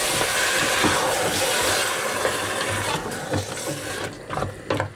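Freshly added chopped tomatoes and diced sweet potato sizzling and hissing in a hot stainless steel pot as they are stirred with a wooden spoon. The hiss fades away about three to four seconds in, leaving a few knocks and scrapes of the wooden spoon against the pot.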